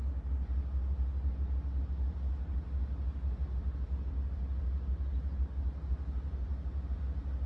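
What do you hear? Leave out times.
Amtrak GE Genesis diesel locomotive idling at a standstill, a steady low rumble.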